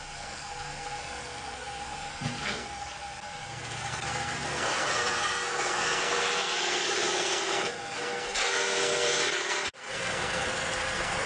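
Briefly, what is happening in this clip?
Small belt-driven wood lathe running steadily while a hand tool is held against the spinning lacquered wooden pot, with two brief breaks in the sound.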